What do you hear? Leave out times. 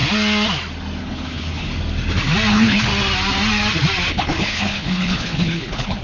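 Chainsaw revving up and down repeatedly as it cuts through trees, over a steady low engine hum.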